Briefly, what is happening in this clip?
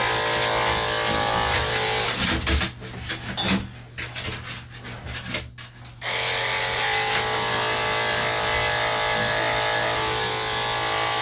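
Electric dog grooming clippers fitted with a #5 blade, running with a steady motor hum.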